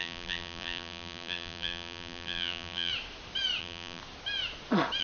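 A bird calling over and over in short, downward-slurred notes, roughly two a second, spacing out a little as it goes. Near the end, one loud, quick falling sweep from high to low.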